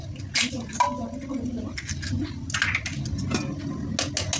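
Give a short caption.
Eggs being tapped and cracked on the rim of a stainless-steel bowl, one after another: sharp taps of shell on steel, several in quick runs.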